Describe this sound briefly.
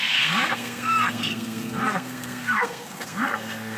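Animal calls.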